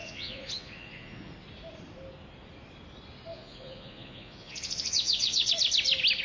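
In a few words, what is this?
bird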